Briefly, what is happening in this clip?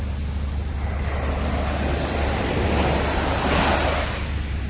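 Sea waves breaking and washing up a sandy beach.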